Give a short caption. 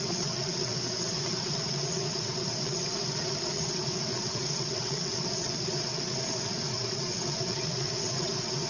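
Steady insect chorus, a continuous high-pitched buzzing drone that does not change.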